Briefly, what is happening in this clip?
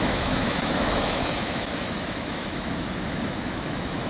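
Small waves breaking and washing up a sandy beach.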